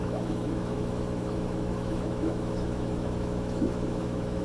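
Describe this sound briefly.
Tetra Whisper 60 aquarium air pump running with a steady hum, its air stream bubbling up through water into an upturned quart container.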